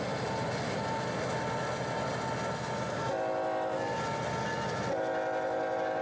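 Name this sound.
locomotive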